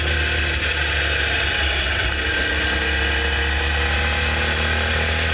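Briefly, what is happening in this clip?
Air-cooled 1200cc Volkswagen flat-four of a Formula Vee race car at racing speed, heard onboard.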